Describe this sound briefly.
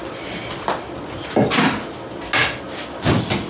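Eggs being knocked against a bowl and cracked open: a few sharp knocks.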